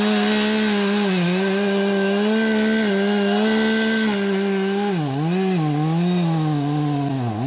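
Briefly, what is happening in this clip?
Two-stroke chainsaw running at full throttle through the felling cut in a dead oak trunk.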